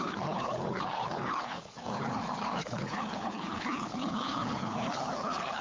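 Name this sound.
dog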